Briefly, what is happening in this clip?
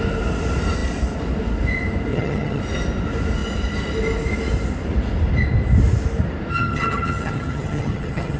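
New York City subway train running away over the switches.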